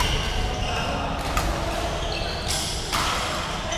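Busy badminton hall: a few sharp racket hits on shuttlecocks and short shoe squeaks on the wooden court floor, over the steady background noise of the hall.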